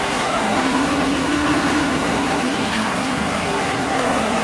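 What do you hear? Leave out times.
Spin-dryer tub of a Garatic portable twin-tub washing machine spinning a small load of wet clothes.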